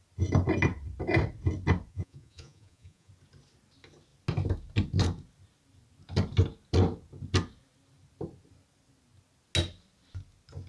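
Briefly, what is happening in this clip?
Metal parts of a vintage APSCO "Dandy" pencil sharpener's cutter assembly being handled and worked with a pick and needle-nose pliers: scattered clicks, knocks and light clinks in short clusters with silent gaps between.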